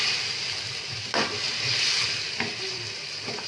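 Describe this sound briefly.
Beef masala with freshly added whisked yogurt sizzling in a metal pot as it is stirred and fried.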